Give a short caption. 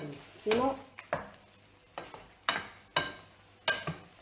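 A spoon stirring and tossing gnocchi in tomato sauce in a frying pan.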